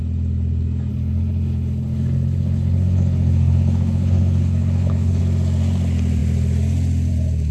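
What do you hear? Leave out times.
4x4 truck engine running steadily.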